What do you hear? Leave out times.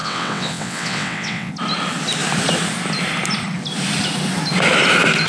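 Dawn riverbank ambience: small birds giving short falling chirps over light water lapping and sloshing.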